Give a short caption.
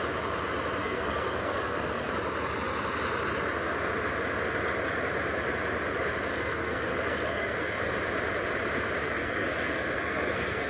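Tractor-driven thresher running steadily while chickpea plants are fed into it: a loud, even drone of the tractor engine and the whirring thresher drum.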